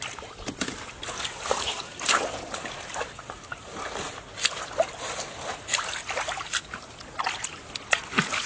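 Hands groping and grabbing in shallow muddy water among stranded catfish: irregular small splashes and sloshes, some sharper than others.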